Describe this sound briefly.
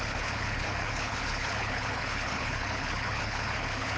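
An engine running steadily: an unbroken drone with a low hum underneath.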